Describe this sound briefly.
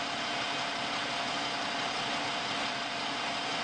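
Metal lathe running with a workpiece spinning between centres.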